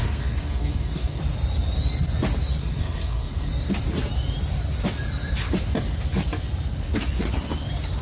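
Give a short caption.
Hand hoe digging and scraping wet mud out of a drain.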